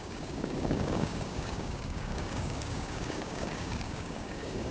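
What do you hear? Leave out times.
Wind buffeting the camera microphone during a downhill ski run, a steady low rush.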